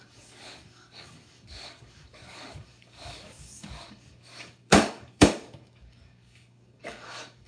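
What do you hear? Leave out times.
Two children puffing air hard into rubber balloons in quick repeated breaths, with four sharp, loud balloon pops.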